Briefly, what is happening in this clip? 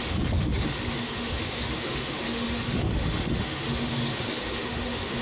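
Metal clinks and knocks of steel crawler track links, pins and bushings being handled on a hydraulic track press.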